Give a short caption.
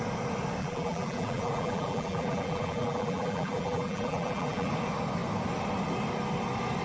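Air blower running steadily with a constant whine, forcing air into a charcoal forge built from a gas grill, along with the rush of the air-fed fire. The air flow is way too much, even with the gate open.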